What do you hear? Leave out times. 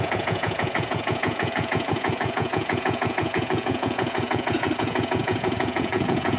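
Kamco power tiller's single-cylinder diesel engine chugging steadily as the machine drives on its cage wheels.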